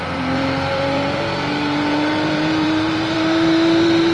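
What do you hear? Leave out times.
Audi RS4 B9's 2.9-litre twin-turbo V6, Stage 2 tuned with Milltek downpipes with race cats and a full Milltek exhaust, on a chassis dyno.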